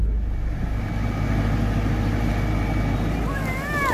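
Steady low rumble of a car's engine and tyres on a wet road, heard inside the cabin, with a faint hiss above it.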